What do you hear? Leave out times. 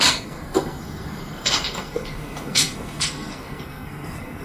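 Mahjong tiles clacking on the table as players draw and discard.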